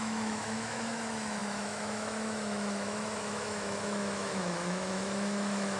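Pro Stock pulling tractor's turbocharged diesel engine running flat out under load while dragging the weight sled: a loud, steady high-rpm drone whose pitch sags slightly about four seconds in.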